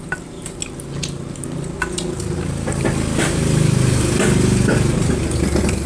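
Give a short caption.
Metal forks clicking and scraping against a glass baking dish as pieces of banana fritter are picked up, in scattered sharp clinks.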